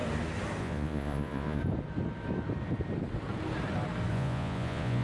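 Road traffic passing close on a busy street: a van and cars driving by, with a steady low engine hum coming in about four seconds in.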